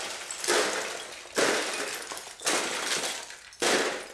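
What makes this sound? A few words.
Lego bricks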